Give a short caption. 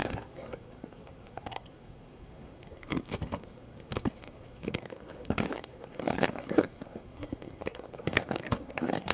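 Plastic wrapper of a Peanut M&M's bag crinkling as it is handled close to the microphone.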